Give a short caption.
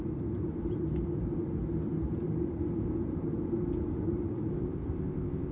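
Cabin noise of a Boeing 737-800 rolling on the ground, its CFM56-7B turbofan engines running.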